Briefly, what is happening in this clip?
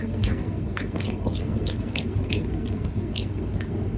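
Pekingese puppy chewing dry puppy-food kibble: faint, irregular small crunches and clicks.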